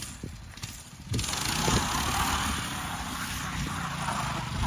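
Predator 212 single-cylinder engine on a mini bike running as it is ridden, its governor removed and a 22mm carburetor fitted. It gets louder and fuller about a second in.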